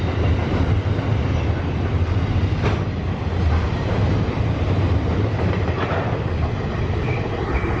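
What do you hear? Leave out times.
Freight train wagons rolling past at speed: a steady heavy rumble of steel wheels on rail, with sharp irregular clicks from the wheels over rail joints.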